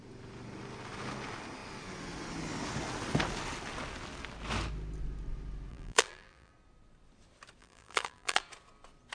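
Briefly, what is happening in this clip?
Mercedes C63 AMG coupe's V8 engine running as the car drives up, growing louder.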